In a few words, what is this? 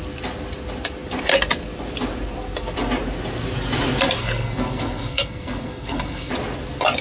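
spoon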